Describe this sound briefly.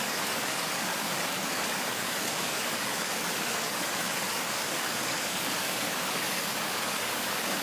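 Steady rush of a waterfall pouring over rock, an even hiss of falling water.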